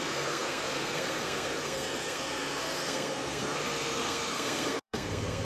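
Handheld hair dryer blowing steadily while it is worked through damp hair with a round brush. The sound breaks off for an instant about five seconds in, then runs on with a lower hum underneath.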